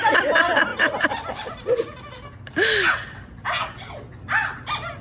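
Laughter, dense for the first second or so, then thinning into several short separate bursts about a second apart.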